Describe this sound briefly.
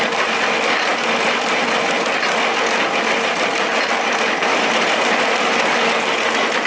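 Hydraulic drum cutter on an excavator's arm milling into a white-grey Main sandstone face: a dense, steady rattling grind of the cutter picks on rock over a steady machine hum.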